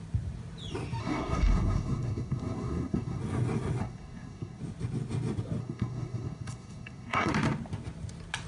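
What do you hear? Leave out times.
Paper and card being handled on a table: design paper sliding, rustling and being pressed onto a card gift box.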